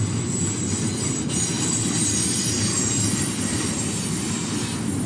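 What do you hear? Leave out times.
Double-stack container well cars of an intermodal freight train rolling past: a steady low rumble of steel wheels on rail.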